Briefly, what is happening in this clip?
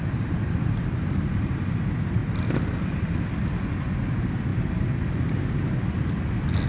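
Many motorcycle engines idling together, a steady low rumble, with a few brief high chirps over it.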